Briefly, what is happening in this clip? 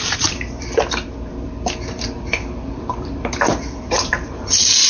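Metal chopsticks clicking and scraping against a stainless steel bowl as chopped chamnamul is mixed into pancake batter.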